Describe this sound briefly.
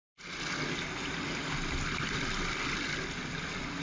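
Choppy pool water sloshing and splashing against the edge as a swimmer comes up to the wall, heard through a camera sitting at the waterline.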